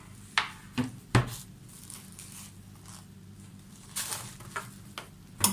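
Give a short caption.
Spoons and their wrapping being handled.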